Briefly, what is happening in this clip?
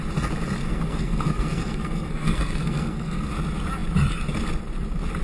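Luge cart's wheels rumbling steadily on the paved track as it rolls downhill, with wind buffeting the microphone.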